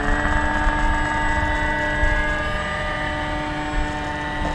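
Model airplane engine running steadily, throttled back for an emergency landing after it began to sputter, with a low wind rumble on the microphone.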